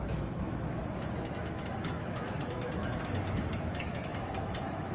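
Ice hockey rink sounds: a rapid run of sharp clicks and clacks, typical of sticks and puck on the ice, from about a second in until shortly before the end, over a steady background of arena noise.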